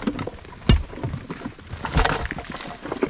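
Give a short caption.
Hand tools digging into earth and stones: irregular knocks and scrapes as the ground is dug out.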